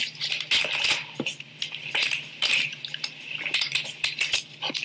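Handling noise from a camera being picked up and set in place: an irregular run of clicks, knocks and rustles against the microphone, over a steady low hum.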